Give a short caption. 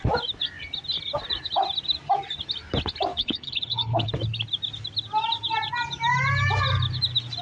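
A brood of Aseel chicks peeping high and rapidly without pause, with a hen's short clucks breaking in now and then.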